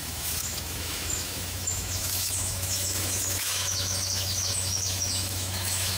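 Small birds chirping faintly, with a quick run of short high chirps in the middle, over a steady low hum.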